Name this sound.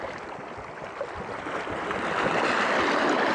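water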